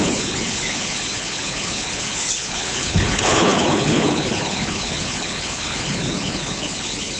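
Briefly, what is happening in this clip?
Factory machinery noise from a plywood hot press line and its automatic veneer loader.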